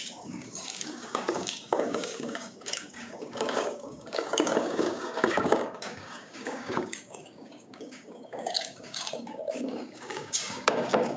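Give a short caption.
Close-miked eating: chewing fried chicken and spaghetti, with scattered clicks and clinks of a fork against plates and plastic sauce cups.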